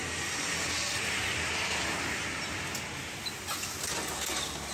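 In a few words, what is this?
climbing knocks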